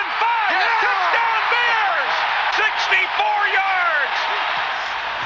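A radio play-by-play announcer calling a long touchdown run in a high, excited voice, counting down the yard lines, over the steady noise of a cheering stadium crowd.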